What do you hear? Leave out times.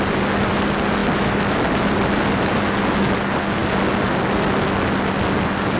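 Onboard sound of a World Models Thermal Rider EP electric RC plane in flight: its electric motor and propeller hum steadily under heavy rushing wind noise.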